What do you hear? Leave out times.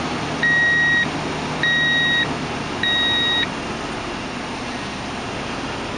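The Tundra's 4.7-litre V8 idles steadily just after start-up, its misfiring cylinder-5 ignition coil newly replaced.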